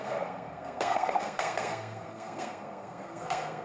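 Airsoft gunfire in a concrete building: a quick string of sharp clacks about a second in and a single clack near the end, from shots fired and BBs striking nearby surfaces.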